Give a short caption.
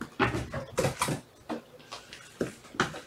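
Kittens playing on a hardwood floor: an irregular string of light thumps, scrabbling paws and blanket rustling, some knocks louder than others.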